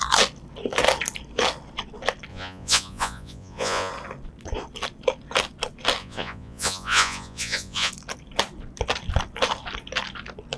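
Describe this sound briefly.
Close-miked biting and chewing of crunchy deep-fried Korean corn dogs, the one in hand coated in crushed ramen noodles. Many sharp crunches and crackles throughout, with a few denser spells of crunching.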